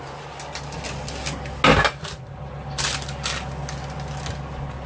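Metal roasting tin being taken from the oven and set on the worktop: a loud sharp knock about two seconds in, with lighter clicks and knocks and a brief rustle around it, over a low steady hum.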